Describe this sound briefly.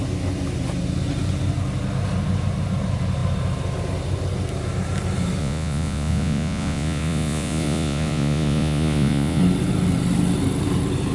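2001 Ford F-550 Super Duty truck's engine idling steadily.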